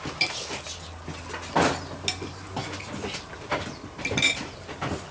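Cutlery clinking and scraping on plates as people eat, in scattered short clicks, with one sharper clink about one and a half seconds in.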